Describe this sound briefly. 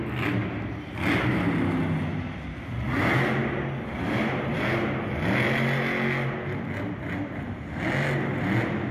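Stone Crusher monster truck's supercharged V8 revving hard over and over.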